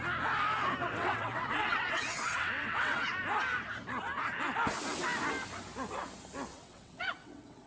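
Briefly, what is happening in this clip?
Baboons screaming and barking in rapid, overlapping distress and alarm calls.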